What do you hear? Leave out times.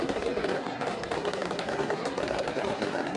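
Fireworks barrage.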